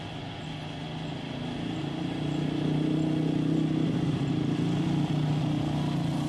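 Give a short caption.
Airbus A320neo's twin jet engines at takeoff power during the takeoff roll: a steady jet noise with a low hum.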